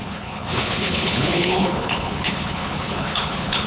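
A ratchet wrench clicking in short, evenly spaced pairs as it is worked on a bolt of a small single-cylinder gasoline engine, over a steady low hum. About a second in, a loud rushing noise with a wavering pitch covers it for about a second.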